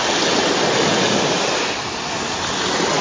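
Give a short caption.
Small sea waves breaking and washing up over sand at the shoreline, a continuous surf noise that swells and eases as each wave runs in.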